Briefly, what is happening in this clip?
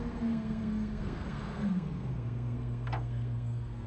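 A McNeilus rear-loader garbage truck's diesel engine heard from the rear riding step.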